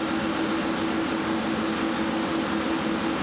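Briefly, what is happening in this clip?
Large farm harvest machinery running steadily.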